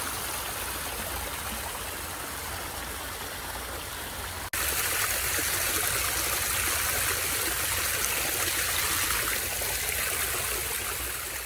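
Shallow stream water rushing and splashing as it cascades over sloping rock, a steady noise of running water. It turns abruptly louder about four and a half seconds in and fades away near the end.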